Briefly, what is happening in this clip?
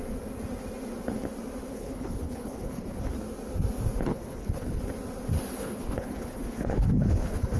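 Honeybees humming steadily around an open hive.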